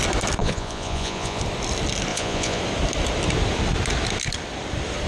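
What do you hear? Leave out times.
Wind buffeting the body-worn microphone.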